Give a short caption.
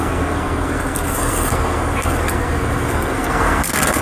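Steady workshop background hum.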